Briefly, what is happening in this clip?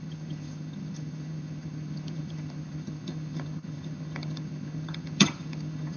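Bernese mountain dog gnawing on a chew bone: a steady run of small crunching and scraping clicks of teeth on the bone.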